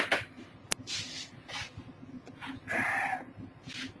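Plastic mixing cups being handled: a few light clicks and taps, a sharper click about a second in, then a brief squeak of plastic rubbing on plastic about three seconds in.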